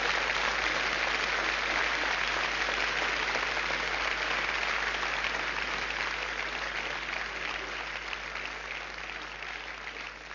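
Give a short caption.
Live audience applauding, dense and sustained, gradually fading in level, over a steady low hum.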